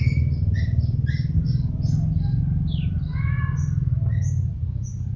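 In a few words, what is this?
rooster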